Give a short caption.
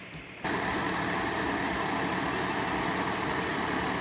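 Tractor engine driving a belt-powered wheat thresher, running steadily under load with the thresher adding a dense, even noise.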